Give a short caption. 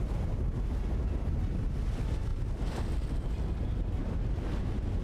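Strong wind buffeting the microphone in a steady low rumble, with ocean waves washing underneath.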